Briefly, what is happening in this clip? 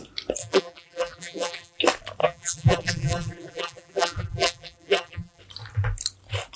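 Close-miked eating: a person biting and chewing mouthfuls of food, with many irregular sharp crunching clicks throughout.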